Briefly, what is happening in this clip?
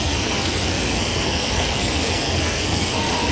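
Steady rushing of a waterfall, a loud even roar of falling water, with faint distant voices behind it.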